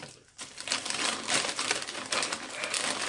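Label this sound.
chip bag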